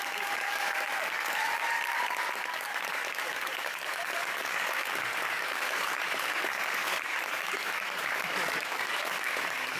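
Audience applauding, dense clapping that thins and fades near the end.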